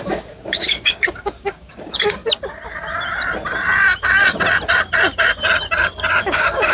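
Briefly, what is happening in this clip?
A flock of feral chickens clucking in fast runs of calls.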